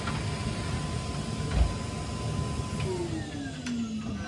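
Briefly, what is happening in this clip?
Upright vacuum cleaner running with a steady whine and occasional knocks.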